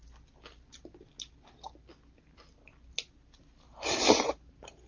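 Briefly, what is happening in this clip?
Close-miked chewing and small wet mouth clicks of a person eating black bean noodles.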